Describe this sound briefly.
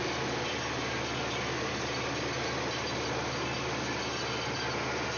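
John Deere 4020 tractor's six-cylinder engine running steadily under load, pulling a New Holland square baler that is working behind it.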